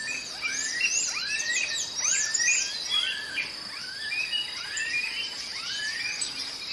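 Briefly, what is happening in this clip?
Rural outdoor ambience: a steady high-pitched insect trill with many birds calling over it, in repeated upward-sweeping whistles and short high chirps.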